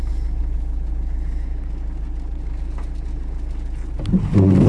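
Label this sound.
wind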